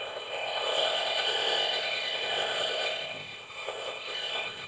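Gigahertz Solutions HF35C RF meter's speaker giving a steady, buzzing alarm-like tone made of many stacked pitches: its audio rendering of pulsed microwave radiation picked up by the antenna.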